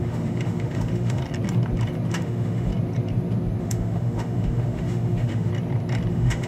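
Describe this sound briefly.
Irregular small clicks and ticks of a screwdriver turning screws into the plastic case of a Saladmaster electric skillet's heat controller as it is screwed back together, over a steady low hum.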